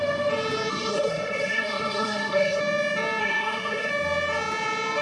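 Emergency-vehicle siren sounding in a steady two-tone hi-lo pattern, switching between a higher and a lower note about every half second.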